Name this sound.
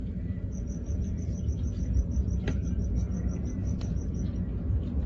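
cricket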